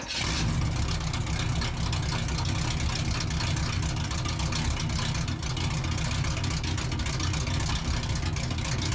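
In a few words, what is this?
car engine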